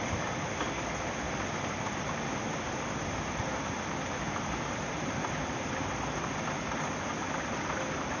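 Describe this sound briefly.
Heavy rain pouring down steadily, the even hiss of a summer downpour on trees and rooftops, with a couple of single sharp drip ticks.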